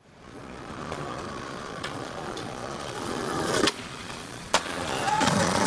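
A steady rushing noise that starts suddenly and slowly grows louder, broken by a few sharp clacks, the loudest two about three and a half and four and a half seconds in.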